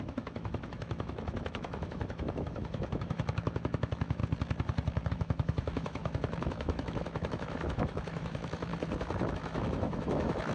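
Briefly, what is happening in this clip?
Firefighting helicopter flying close by, its rotor blades chopping rapidly and loudly.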